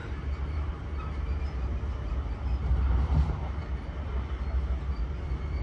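Train running with a steady low rumble.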